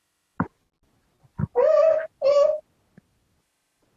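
A cat meowing twice, each call about half a second long, preceded by two faint clicks.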